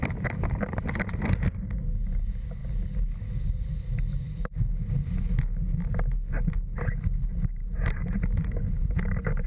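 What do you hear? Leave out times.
Windsurf board skimming fast over choppy water: rushing and slapping water and spray under the hull, with heavy wind rumble on the microphone throughout and irregular gusts and knocks.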